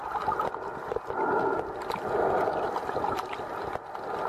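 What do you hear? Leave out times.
Muffled underwater sound from a camera held below the surface while snorkeling: a continuous gurgling, sloshing wash of water that swells and dips.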